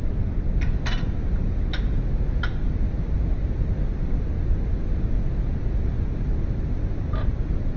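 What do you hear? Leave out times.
Steady low rumbling noise with a few light clicks and clinks.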